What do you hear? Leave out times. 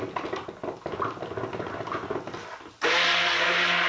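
Electric stick blender running in a bucket of cold process soap batter, mixing in fragrance oil.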